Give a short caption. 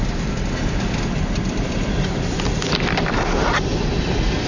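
Steady low rumble of road noise inside a moving car, mixed with a freight train rolling over a grade crossing ahead.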